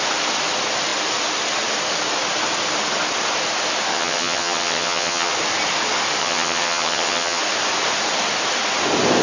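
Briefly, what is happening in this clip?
Heavy rain falling steadily, a constant even hiss of a downpour on trees and paved ground.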